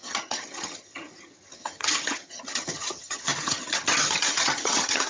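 Kraft paper bag rustling and crinkling as hands pull it off its clip and open it, in quick irregular crackles that get busier and louder after about two seconds.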